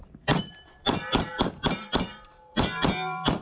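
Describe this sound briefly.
A 9mm Glock pistol firing quick strings of shots at steel targets, the hit plates ringing after the reports. About twenty sharp shots come in bursts of two to six with short pauses between.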